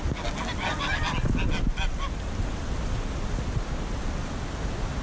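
Domestic geese honking, a quick cluster of calls about half a second to two seconds in, over a steady noise of wind and water.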